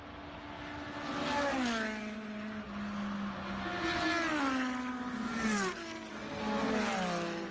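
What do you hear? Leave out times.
Vintage race cars passing one after another at speed, about ten of them, each engine note falling in pitch as the car goes by.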